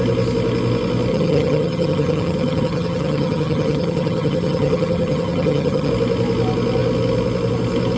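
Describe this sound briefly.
Coleman Presidential mobile-home furnace's inducer (draft) motor running with a steady hum. The pressure switch is not clicking closed, so the burner doesn't light; the combustion air switch is failing to close, which the technician takes for a probably bad pressure switch.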